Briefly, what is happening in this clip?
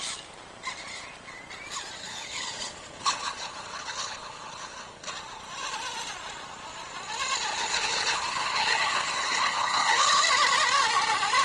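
Traxxas Mini Summit RC truck's electric motor and drivetrain whining as it climbs a dirt slope, the pitch wavering up and down with the throttle.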